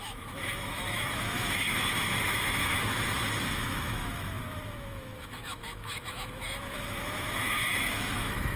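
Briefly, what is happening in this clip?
Wind rushing over the microphone of a paraglider pilot's mounted camera in flight, swelling and easing several times. A faint tone glides up and down now and then beneath it.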